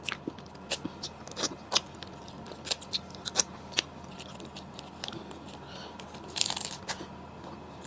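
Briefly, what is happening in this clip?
Cooked blue crab shell cracked, snapped and pulled apart by hand, giving irregular sharp cracks and crunches.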